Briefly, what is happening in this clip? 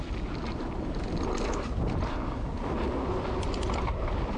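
Mountain bike riding fast down a sandy dirt trail: steady wind buffeting the microphone and tyres rolling on the sand, with a few sharp clatters from the bike over bumps.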